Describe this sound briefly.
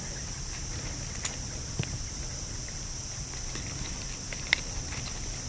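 Steady high-pitched insect chorus, with a few sharp metallic clicks of pliers and lure hooks as a small bass is unhooked, and brief rustling in the grass.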